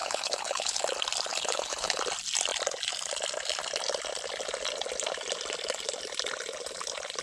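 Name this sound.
pouring water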